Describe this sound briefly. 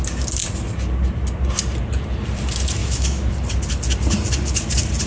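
Disposable glass pepper grinder being twisted, grinding black peppercorns.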